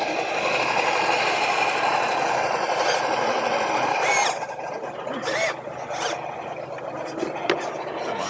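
Carisma SCA-1E Range Rover RC scale crawler's electric motor and geared drivetrain whining steadily, with tyres and chassis grinding over rough ground, heard close up from its bonnet. The drive stops about halfway through, leaving scattered small clicks and knocks.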